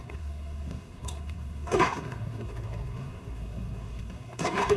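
Wire mesh skimmer scooping boiled soya chunks out of a pan of water, with two short clinks against the cookware, about one and a half seconds in and near the end, over a low steady hum.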